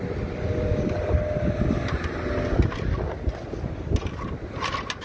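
Wind buffeting the microphone. Under it, spoons, a knife and a metal tray are scrubbed with a scouring pad, with scraping and several sharp metallic clinks about three and a half to four and a half seconds in.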